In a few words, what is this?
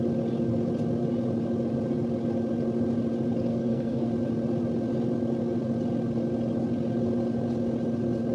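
hum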